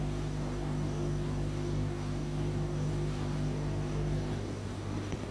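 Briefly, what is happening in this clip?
Steady low electrical mains hum.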